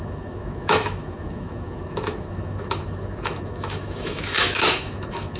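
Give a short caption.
Small cardboard box being handled and picked open at its packing tape.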